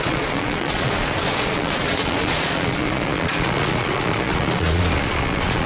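Plastic wrapping crinkling and rustling as a bagged set of aluminium fan blades is handled and slid across a wooden table, with a thump about five seconds in and a louder burst of rustling near the end.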